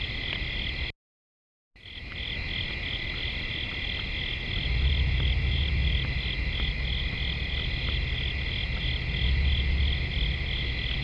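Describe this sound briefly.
Night insect chorus of crickets and katydids.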